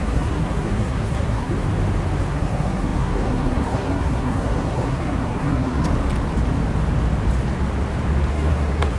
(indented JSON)
{
  "title": "Magdalenski park, Maribor, Slovenia - feeding time",
  "date": "2012-08-26 11:55:00",
  "description": "pigeons rummaging for food amongst the dead leaves in a small park surrounded by city traffic. they flew off in a group as the noon bells rang - i guess lunch break was over.",
  "latitude": "46.55",
  "longitude": "15.65",
  "altitude": "279",
  "timezone": "Europe/Ljubljana"
}